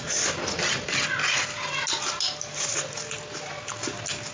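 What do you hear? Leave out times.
Close-up mouth sounds of a person chewing a bite of beef curry wrapped in rice-flour bread: irregular wet smacks and soft clicks.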